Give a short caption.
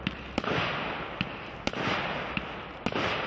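A 63-shot firework cake of 25 and 45 mm shells firing in rapid succession, one sharp report after another.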